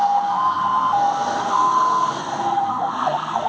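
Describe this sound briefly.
Fire engine sirens on an emergency run.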